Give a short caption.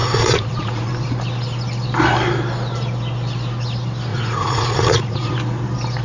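Close-up mouth sounds of someone eating.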